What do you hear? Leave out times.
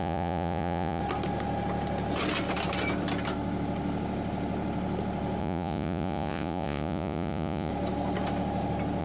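Compact tractor engine running while a John Deere 270B backhoe's hydraulics lift and set down a dug-out tree stump.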